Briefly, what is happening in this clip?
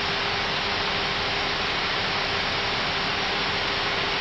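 Steady hiss with a constant low hum in an Airbus A320's cockpit audio during the climb.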